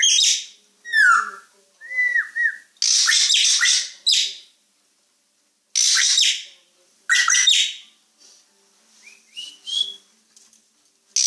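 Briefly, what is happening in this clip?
A drongo (srigunting) calling in a long string of varied calls with short gaps: short whistled notes that slide downward, quick rising sweeps, and bursts of harsh, scratchy chatter.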